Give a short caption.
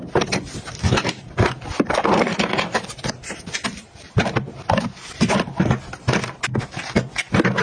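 Plastic makeup cases and compacts being handled: a dense run of small clicks, taps and scrapes as lids are opened and shut and palettes are set into clear acrylic drawers.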